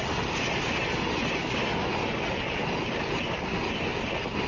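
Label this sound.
passenger train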